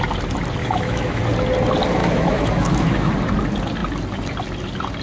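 Medu vadas deep-frying in a large kadai of hot oil, the oil sizzling steadily with small scattered crackles.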